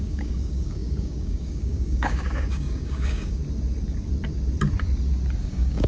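A metal fork scraping and clicking against a plastic plate a handful of times, over a steady low hum.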